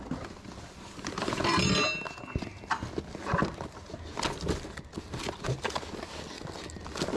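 Items being shifted by hand: a run of knocks, bumps and scrapes, with a louder metallic clank about two seconds in that rings on briefly.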